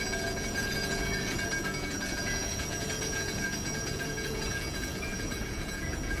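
Mount Washington Cog Railway steam locomotive No. 2 'Ammonoosuc' running slowly on its rack track, a steady, even mechanical rumble with no distinct beats.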